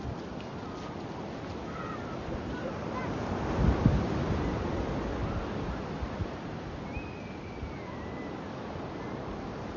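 Small surf washing onto a sandy beach, a steady rush that swells about three and a half seconds in.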